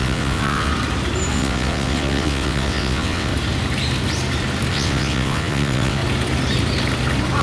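Steady outdoor background noise: a constant low hum under an even hiss, with a few faint, brief high chirps about halfway through.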